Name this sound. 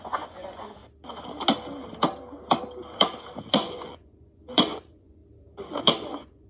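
rock on rim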